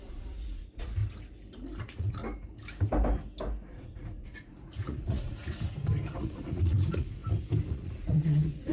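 Water poured from a plastic bottle over the rubber door seal of a front-loading washing machine, splashing and trickling into the steel drum as leftover baking soda is rinsed off.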